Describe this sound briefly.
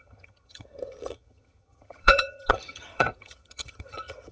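Close-up mouth sounds of eating: repeated biting and chewing of whole boiled eggs.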